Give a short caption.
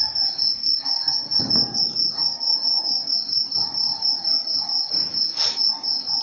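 Crickets chirping in a fast, unbroken, high-pitched trill.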